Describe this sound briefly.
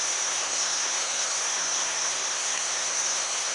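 Pork and an egg sizzling steadily on a fire-heated stone, a dense even hiss of fat and egg white frying, with a steady high-pitched whine running through it.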